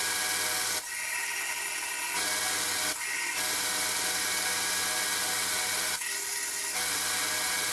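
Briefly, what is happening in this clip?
Belt grinder grinding a steel san mai knife blade to shape the tang.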